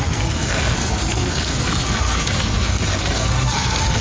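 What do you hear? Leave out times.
Water pouring and trickling steadily from a stone fountain basin over its lip into the pool below.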